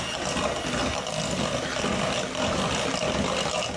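Electric hand mixer running steadily, its beaters whisking eggs and sugar in a stainless steel bowl.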